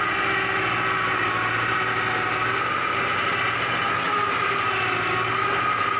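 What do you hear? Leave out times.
Fiat 640 tractor engine running steadily while pulling a rotavator through the field, heard from the driver's seat, with a strong steady high tone over the engine note.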